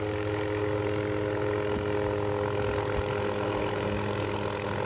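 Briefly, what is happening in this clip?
An MD 500-series light helicopter running close by, coming down from just above the treetops to sit on the grass.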